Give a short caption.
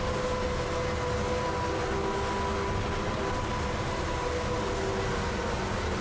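Electric trolleybus running through a tunnel, heard from inside the cabin: a steady rumble of running and tyre noise with a steady high whine.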